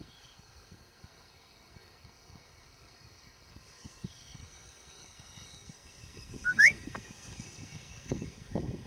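A person whistles once to call a dog: a short, sharp whistle rising in pitch about six and a half seconds in, the loudest sound here. Before it there is a quiet open-air background with a faint steady high hum. After it come irregular low knocks of footsteps and phone handling.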